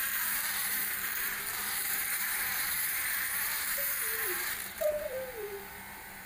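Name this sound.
toy motor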